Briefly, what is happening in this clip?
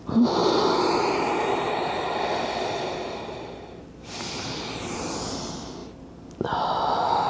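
A person breathing slowly and audibly in and out through the nose, four soft breaths with short pauses between them, in time with a yoga moving-bridge movement.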